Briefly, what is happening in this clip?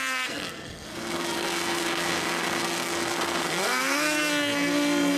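Snowmobile engines at full throttle on a snow drag strip, in three runs one after another.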